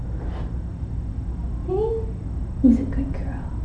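A woman's soft wordless vocal sounds, a short rising murmur about two seconds in and a brief low 'hm' about a second later, over a quiet steady room hum.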